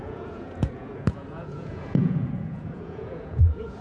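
A few sharp knocks, the loudest about two seconds in with a short ringing tail, then a low thud near the end, over a faint murmur of voices.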